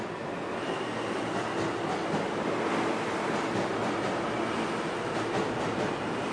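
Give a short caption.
An R160B subway train accelerates out of the station past the platform: a steady rolling rumble with rapid clickety-clack of its wheels over the rail joints, growing louder as the cars pass.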